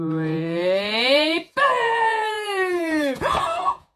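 A woman's voice drawing out the count 'three' with rising pitch, then a long shouted 'boo' that falls in pitch, and a short noisy gasp near the end.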